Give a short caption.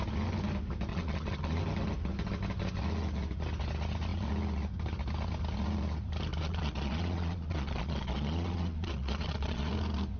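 Supercharged LS V8 in a burnout truck running loudly and steadily at idle with an uneven, choppy beat.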